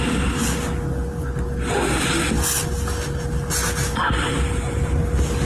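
Soft rustling of clothing as hands work a man's leg, over a steady faint hum. There is a short sound falling in pitch about two seconds in, and a soft click a little after four seconds.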